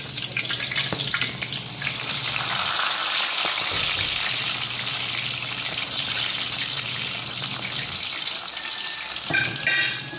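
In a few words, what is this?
frying food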